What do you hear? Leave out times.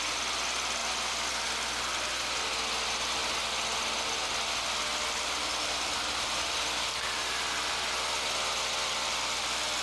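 A Piper PA-22/20 Pacer's 135-hp Lycoming four-cylinder engine and propeller run steadily at full takeoff power during the climb-out just after lift-off, heard inside the cabin.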